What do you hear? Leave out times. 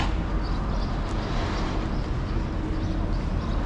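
Downtown street traffic: a steady low rumble of vehicle engines.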